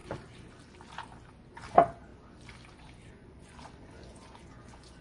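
A spoon stirring creamy ranch pasta salad in a bowl: faint wet squelching, with one sharper tap about two seconds in.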